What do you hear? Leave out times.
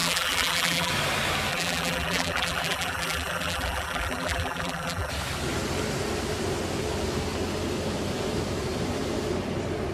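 Water truck spraying: a steady rushing hiss of water jetting from the spray heads onto gravel, over the truck's Cummins ISC diesel running to drive the PTO water pump.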